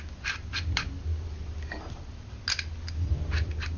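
Light metallic clicks and clinks of a steel drill chuck and its parts being handled and turned by hand. They come irregularly, in a cluster about half a second in and another toward the end.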